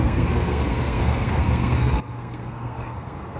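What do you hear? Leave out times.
Wind buffeting the camera microphone.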